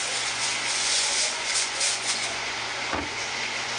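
Steady low hum of an idling engine under street noise, with a single knock about three seconds in.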